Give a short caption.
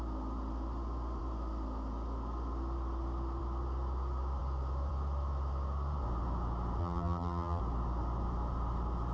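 Cessna 172's piston engine and propeller droning steadily, as heard inside the cockpit in flight.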